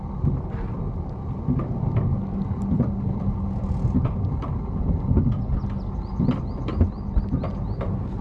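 Alpine coaster sled running along its track, a steady low hum from the ride with irregular clicks and knocks. A quick run of high chirps comes about six seconds in.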